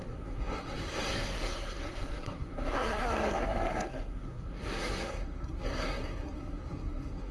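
A man breathing close to the microphone: four noisy breaths, the second, about two and a half seconds in, the longest and loudest, over a low steady hum.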